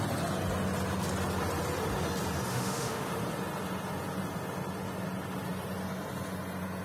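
Kubota DC-70 Plus rice combine harvester's diesel engine running steadily under load as it reaps rice, a low even hum that grows slowly fainter as the machine moves away.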